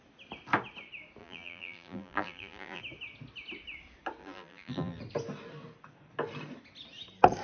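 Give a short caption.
A kitchen knife knocking and scraping on a wooden cutting board as diced cucumber and tomato are slid off into a glass bowl, with irregular single taps.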